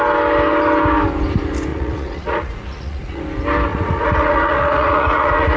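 Train horn sounding two long blasts, each holding several notes at once, over a low rumbling with scattered thumps.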